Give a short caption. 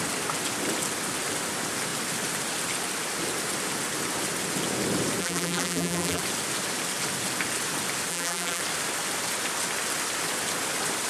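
Steady rain falling in a thunderstorm, an even hiss throughout.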